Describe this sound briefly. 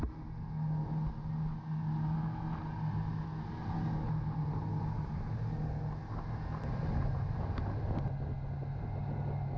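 Power catamaran running at speed on the open sea: a steady engine drone under the rush of water and wind against the hull.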